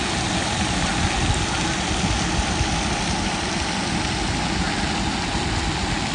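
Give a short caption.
Steady hiss of a pond's spray fountain.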